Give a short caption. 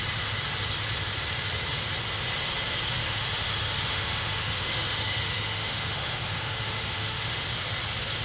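A Case IH 8250 combine harvesting corn, with a tractor pulling a grain cart alongside: a steady, loud drone of heavy diesel engines.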